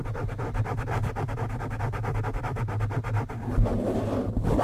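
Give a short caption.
Fingers scratching and rubbing a foam microphone windscreen held right against the mic: a rapid, continuous run of scratchy strokes over a steady low hum.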